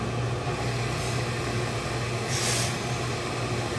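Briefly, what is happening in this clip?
Industrial steam pressing iron at work on shirt fabric.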